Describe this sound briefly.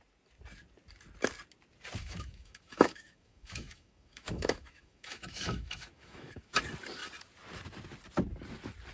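Split firewood clattering and knocking as logs are pulled off a stacked woodpile and gathered into an armload. The knocks are irregular, with a few sharp ones, and there is a stretch of rubbing and scraping wood.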